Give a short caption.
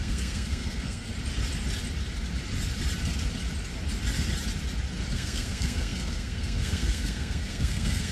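A train moving along the track.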